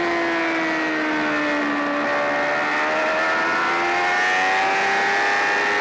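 Sport motorcycle engine at high revs heard from on board. Its pitch sags a little over the first two seconds as the bike is leaned into a corner, then climbs steadily as it drives out under throttle, over a steady rush of wind noise.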